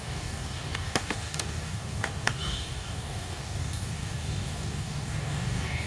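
Outdoor ambience: a steady low rumble with scattered sharp clicks in the first half, and faint thin high-pitched tones about halfway through and again near the end.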